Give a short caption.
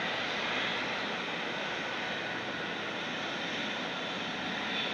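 Boeing 767's General Electric CF6-80C2 jet engines idling close by, a loud steady high metallic whine.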